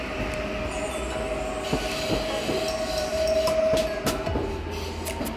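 Electric passenger train moving through a station with a steady high whine. From about one and a half seconds in, its wheels click over the rail joints.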